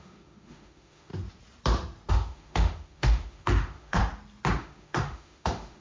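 Footsteps on a hardwood floor and wooden stair treads as someone walks up the stairs: about two heavy thuds a second, starting about a second in.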